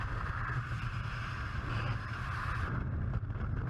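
Steady, loud rushing roar of wind across a camera microphone falling through the air.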